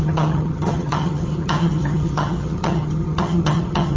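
Chalk writing on a blackboard: a run of sharp taps and short scrapes, about three a second, as letters are struck onto the board. A steady low hum runs underneath.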